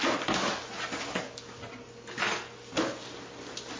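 Cardboard shipping box being opened by hand: packing tape cut through with a small tool and the flaps scraped and pulled apart. Sharp clicks come in the first half second, and two louder cardboard swishes come about two and a half and three seconds in.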